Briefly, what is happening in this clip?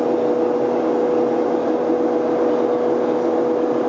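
Jet airliner's engines heard from inside the passenger cabin during the climb after takeoff: a steady, even drone with a clear held tone running through it.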